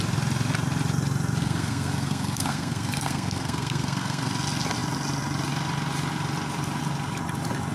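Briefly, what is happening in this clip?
Low, steady drone of a distant engine that slowly fades away, with a few faint clicks.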